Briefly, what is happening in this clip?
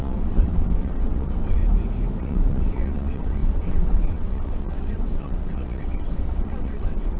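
Steady road and engine rumble heard inside a car's cabin as it drives at about 50–60 km/h on a concrete road, with tyre noise and a low drone throughout.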